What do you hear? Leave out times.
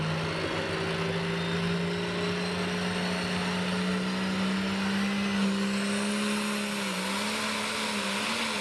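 Turbocharged diesel pulling tractor at full throttle hooked to the sled.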